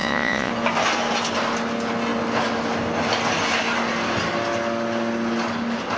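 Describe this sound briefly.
Y81-3150 hydraulic scrap metal baler running: a steady machine hum with several held tones that come and go, and occasional sharp metal knocks.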